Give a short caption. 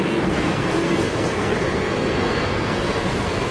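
Cars of a CSX mixed freight train rolling past: a steady, loud rumble of steel wheels on the rails.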